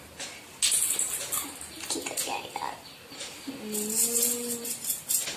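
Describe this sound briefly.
Miniature steel kitchen utensils clinking and scraping faintly as small vessels and a tiny spoon are handled, with a few sharp metal clicks.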